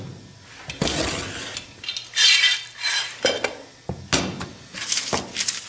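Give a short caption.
Metal pipe clamps being set down and moved on a workbench: several sharp metal clanks and knocks, with rattling and scraping between them.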